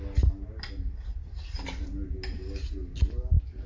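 A spoon scraping half-frozen casein protein ice cream off the side of a bowl and mixing it, with sharp knocks of the spoon against the bowl about half a second in and twice near the end.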